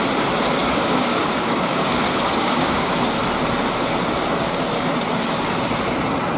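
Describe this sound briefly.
Model train running on its track.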